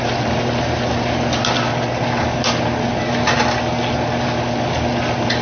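Diced jackfruit cooking in a nonstick pan, stirred with a wooden spoon: faint sizzling with a few light taps of the spoon on the pan, over a steady low hum.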